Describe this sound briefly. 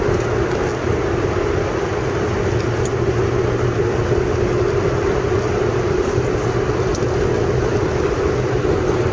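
Steady road and engine noise heard inside a car's cabin while driving through a road tunnel, with a constant drone.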